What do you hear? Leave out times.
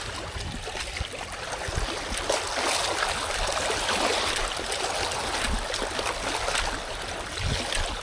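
Wind buffeting the microphone in uneven low gusts over the wash of small waves lapping on a rocky shoreline, with a few sharp clicks scattered through.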